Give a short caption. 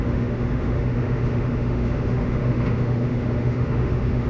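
Steady mechanical hum of running room machinery, a low even drone.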